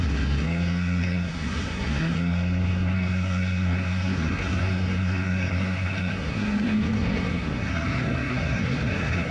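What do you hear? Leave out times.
Race car engine heard from inside the cockpit, loud.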